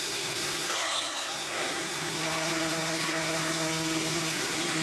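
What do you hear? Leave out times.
CNC router spindle running steadily while a V-bit engraves a brass bar, with a machine hum whose tones come and go and change as the cutter moves across the work.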